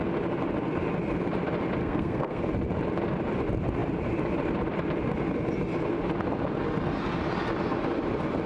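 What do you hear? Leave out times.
Aerial fireworks display: a dense, steady barrage of overlapping shell bursts, heard as a continuous heavy rumble with many sharp cracks scattered through it.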